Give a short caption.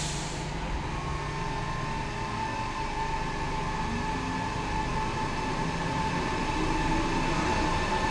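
Metro train at the platform: a sharp thump.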